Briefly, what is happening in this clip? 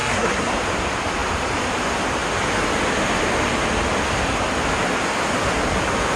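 Waves washing onto a freshwater lake beach in a steady rush that slowly swells and eases.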